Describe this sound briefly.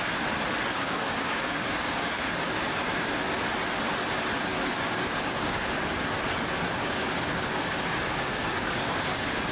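Rotary pulp-juice bottle filling machine running steadily: an even mechanical whir and hiss from the turning filling carousel, with a faint high tone held throughout.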